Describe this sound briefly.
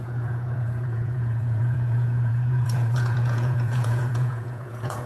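Electric fan running with a steady low hum, with a few light clicks from a drink carton's plastic cap being handled.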